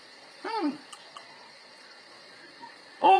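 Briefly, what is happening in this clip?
A man's voice making short wordless vocal sounds, each rising and falling in pitch.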